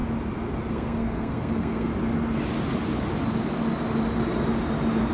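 Kintetsu limited express train pulling into an underground station platform, its running noise growing steadily louder over a steady low hum. About halfway in a hiss comes in, with faint high whines slowly falling in pitch as the train slows.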